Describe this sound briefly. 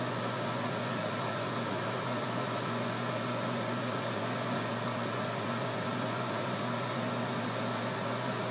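Electric hair clippers running with a steady, even buzz.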